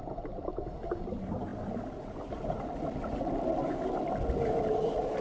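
Muffled underwater ambience: a low rumble with bubbling, a few drawn-out low tones, and a slow rise in loudness.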